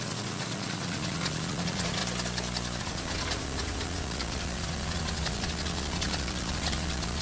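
A wire whisk clicking rapidly and irregularly against a stainless steel bowl, beating egg yolk and oil into a mayonnaise emulsion for aioli. The clicks start about half a second in, over a steady low hum.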